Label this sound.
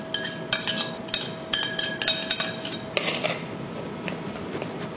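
spoon and saucepan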